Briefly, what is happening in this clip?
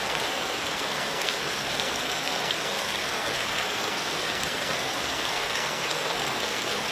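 Water jets from inflow pipes splashing steadily into fish-rearing tanks, a continuous rushing hiss.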